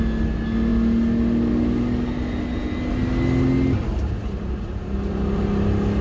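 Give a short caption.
Nissan 300ZX V6 engine heard from inside the cabin, pulling up through the revs and dropping back at gear changes several times while driving on a race track.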